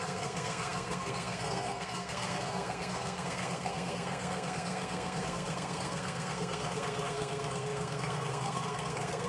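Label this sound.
motorcycle engine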